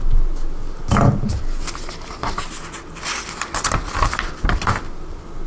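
A pen set down on a paper planner page with a soft knock about half a second in, then a sticker sheet handled and a sticker peeled off its backing: a run of crinkling with small sharp crackles that stops about four and a half seconds in.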